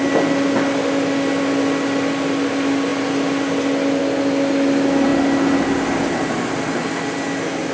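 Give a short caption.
Steady whirring hum of a powered-up DMG Mori Sprint 42 CNC Swiss lathe's motors and cooling fans, with a held hum tone.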